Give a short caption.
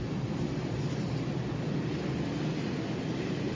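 Freight train of cement silo hopper wagons rolling past, a loud, steady rumble of steel wheels on the rails.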